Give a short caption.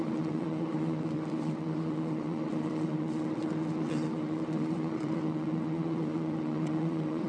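Cabin noise inside an Airbus A319 taxiing on idle engine thrust: a steady rumble with an even, unchanging hum.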